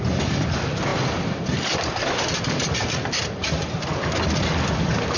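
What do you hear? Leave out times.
Foosball match in play: sharp clacks of the ball and rods against the figures and table walls as the players pass and shoot, over a steady low hum and the din of a busy hall.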